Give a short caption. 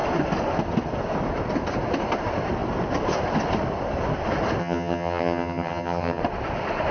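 Isle of Man Railway narrow-gauge steam train running, heard from an open carriage window: a steady loud rumble of the moving train with the carriage wheels clattering over the rail joints.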